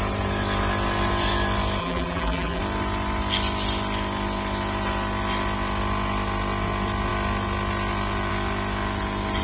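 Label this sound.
hot air gun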